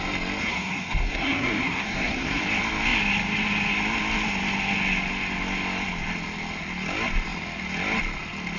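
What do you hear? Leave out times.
Dirt bike engine running under way, heard close up from a camera mounted on the bike, its pitch rising and falling with the throttle.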